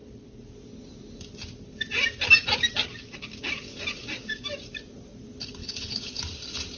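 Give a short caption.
A fork stirring baking soda into warm water in a small cup, its tines clicking and scraping against the cup in quick runs of ticks. There are two brisk runs with a pause between them.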